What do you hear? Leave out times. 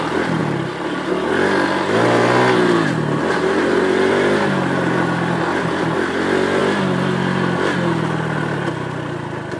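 Honda Pop 110i's small single-cylinder four-stroke engine revving up and down as the bike is ridden over a dirt track, the pitch rising and falling with the throttle.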